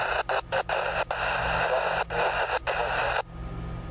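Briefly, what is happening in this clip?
Railroad scanner radio.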